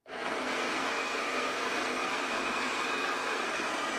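Wagner 250 M airless paint sprayer's electric piston pump switched on, starting abruptly and running steadily with a steady high whine as it builds pressure in the gun and 15 m hose.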